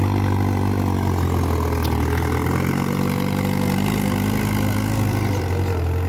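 Mahindra 575 DI XP Plus tractor's diesel engine running steadily under load while it pulls a spring-tine cultivator through ploughed soil.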